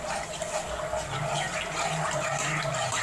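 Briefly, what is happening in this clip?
Wet grated coconut being squeezed and mixed by hand in water in a saucepan: irregular squelching and sloshing as the last of the coconut milk is pressed out.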